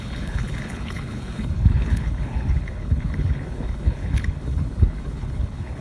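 Wind buffeting the microphone of a moving recumbent bike, a gusty low rumble, with a few sharp clicks scattered through it.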